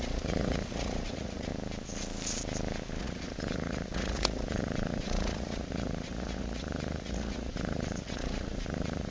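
Calico house cat purring steadily close up, the purr swelling and easing with each breath about once a second.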